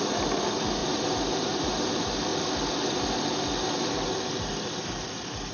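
Electric drill serving as the spindle of a homemade horizontal mortiser, running steadily at full speed. It eases slightly in level near the end.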